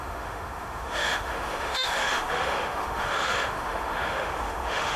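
A man breathing audibly close to the microphone, several soft breaths in a row starting a second or so in.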